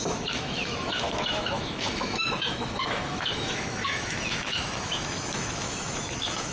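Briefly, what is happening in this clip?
Birds chirping.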